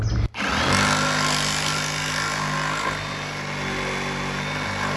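Milwaukee cordless reciprocating saw cutting at the corner of an old truck camper, where the aluminum siding meets the wooden frame. It stops briefly about half a second in, then runs steadily.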